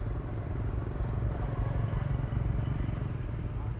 Soundscapes > Urban
Giao Thông Tại Góc Chợ Châu Thành - Market Trafic - Trafico De Mercado
Trafic sound in Chợ Châu Thành. Record use iPhone 7 Plus smart phone 2025.11.20 16:56
motorcycle, trafico, motor, trafic, road, car